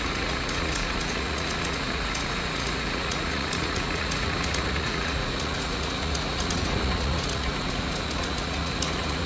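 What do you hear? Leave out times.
Hacker A60-16L brushless motor driving a six-blade homemade propeller at a steady speed, a steady whir of motor and prop wash. The prop is weighted out of balance with a bolt, washer and nut on one blade to shake the test mount.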